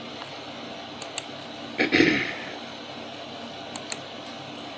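Light, sharp clicks in two quick pairs, about a second in and about four seconds in, over a faint steady hiss. About two seconds in comes a short breath-like sound.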